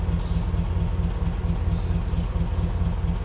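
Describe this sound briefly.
An engine idling steadily close by, a low, even pulsing hum.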